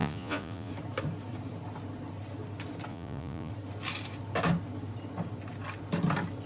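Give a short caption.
Clear plastic food storage canisters knocking and clacking as they are set down and pushed into place on a cupboard shelf.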